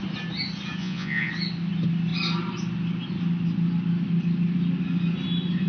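Industrial lockstitch sewing machine stitching a seam, a steady hum that grows louder about one and a half seconds in.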